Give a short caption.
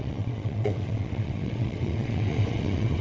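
Southern Class 455 electric multiple unit pulling out past the platform: steady rumble of its wheels on the rails, with a few sharp clicks from the rail joints.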